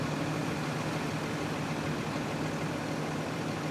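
Vehicle engine idling steadily, a constant low hum, over the even hiss of heavy rain.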